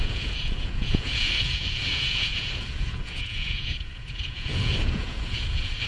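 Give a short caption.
Wind buffeting a helmet-mounted microphone on a downhill run, with a rough hiss of edges scraping over snow that swells and fades with each turn.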